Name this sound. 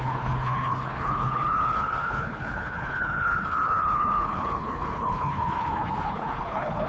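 siren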